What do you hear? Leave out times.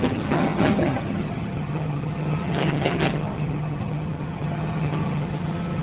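Volvo crawler excavator's diesel engine running steadily under load as the bucket digs into broken rock.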